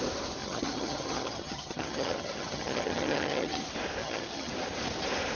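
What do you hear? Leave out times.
Rushing, rumbling noise of wind and handling on the camera's own microphone.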